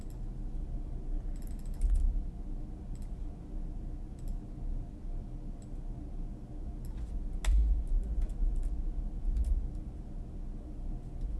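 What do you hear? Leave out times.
Computer keyboard and mouse clicks: scattered single clicks.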